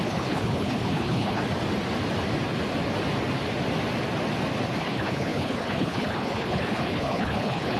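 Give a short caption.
Rain-swollen floodwater rushing in a fast, churning torrent: a steady, even rush of water noise.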